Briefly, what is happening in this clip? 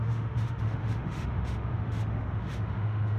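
Steady low engine hum.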